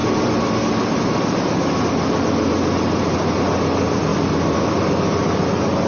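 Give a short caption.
Loud, steady din of running machinery in a tanker's engine room, with a few faint steady hums and whines.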